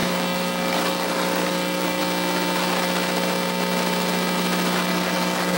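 Low, steady electrical mains hum with a faint hiss.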